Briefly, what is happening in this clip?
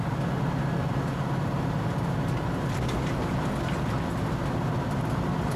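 Steady drone of a semi-truck's diesel engine with road noise, heard inside the cab while driving.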